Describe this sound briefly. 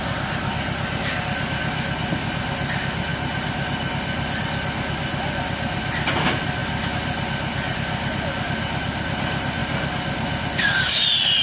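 Automatic log-sawing line running: a steady mechanical hum with several held tones.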